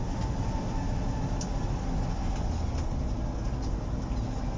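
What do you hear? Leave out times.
1970 Toyota FJ40 Land Cruiser's inline-six engine heard from inside the cabin while driving.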